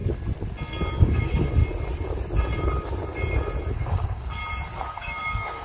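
A steam locomotive's bell ringing repeatedly, about once a second, over a low steady rumble.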